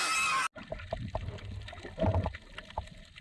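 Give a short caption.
A swan giving a few loud, nasal calls in quick succession.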